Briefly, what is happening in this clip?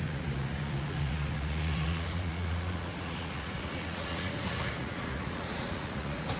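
Metro train running past on surface track: a low electric motor hum that steps up in pitch.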